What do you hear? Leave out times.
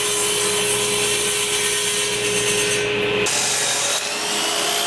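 A few knocks and clicks of bar clamps being worked.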